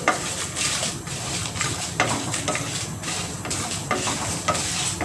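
Wooden spatula stirring whole spices and dried red chillies as they roast in a non-stick frying pan, in repeated scraping strokes about two a second over a faint steady sizzle.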